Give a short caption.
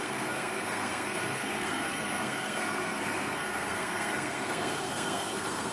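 Wolf paper sheeter with inline printing unit running: a loud, steady mechanical whir with a constant high-pitched whine.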